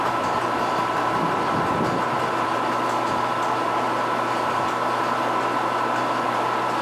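Sharp LMV-50 turret milling machine running steadily: a constant hum with a thin high whine.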